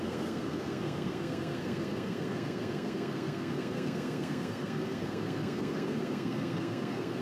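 Steady low rumble of a car driving, heard from inside the cabin: engine and tyres running on a wet, snowy road.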